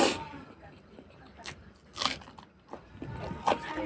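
Close-miked eating sounds: wet chewing and mouth smacks from someone eating rice and pork fry, in several short bursts, the loudest right at the start.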